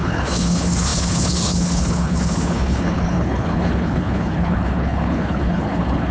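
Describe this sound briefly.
NJ Transit multilevel commuter train at the platform, giving a steady low rumble and hum.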